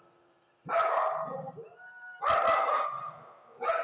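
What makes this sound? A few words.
dog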